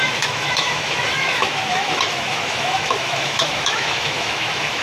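Corned beef with garlic and onion frying in a pot, a steady sizzle, with a metal spoon clinking against the pot several times as it stirs.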